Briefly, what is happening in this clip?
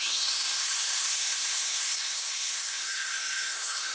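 Angle grinder running under load as it cuts excess metal off a Ural motorcycle cylinder.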